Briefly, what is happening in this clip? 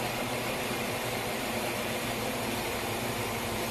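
Band sawmill running with its blade cutting lengthwise through a hardwood timber: a steady machine drone with a whine.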